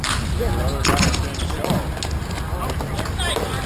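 Sharp hockey-stick clacks as players hit the ball and each other's sticks on a plastic-tile rink: about five hits at uneven intervals, the two loudest in the first second or so. Faint shouts of players and spectators come in between.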